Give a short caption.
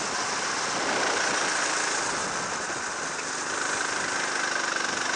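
Go-kart engine at racing revs, recorded onboard.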